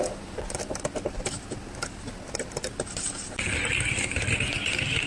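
Push-down (pump) whisk with a stainless steel handle stirring runny batter in a stainless steel bowl. At first there are scattered light clicks and taps of metal on metal. About three and a half seconds in, a continuous rattling whir starts as the whisk is pumped and spins.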